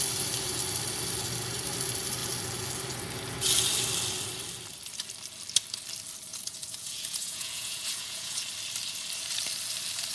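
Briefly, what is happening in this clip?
Steaks searing in butter in a cast-iron skillet, sizzling steadily, with a few light clicks of tongs or chopsticks.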